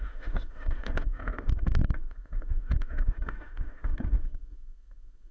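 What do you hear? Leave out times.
Handling noise from a pole-held action camera being jostled by a rollerblader on asphalt.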